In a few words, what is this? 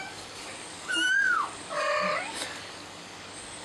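kitten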